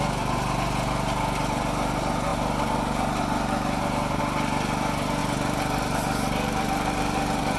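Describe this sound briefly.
Riding lawn mower engine running steadily at a constant speed, with no change in pitch.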